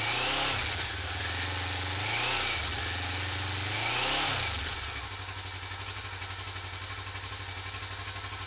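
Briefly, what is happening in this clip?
Kawasaki ER-6f's 649 cc parallel-twin engine through its standard exhaust, started from cold.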